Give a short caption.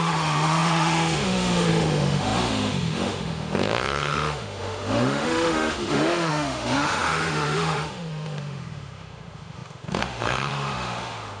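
Dirt bike engines revving hard, the pitch climbing and dropping over and over as the bikes accelerate and shift.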